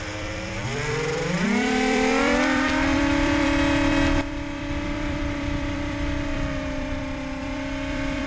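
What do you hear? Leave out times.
Electric motor and propeller of a Flying Fox RC plane heard from its onboard camera.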